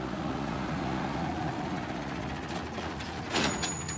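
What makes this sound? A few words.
garbage truck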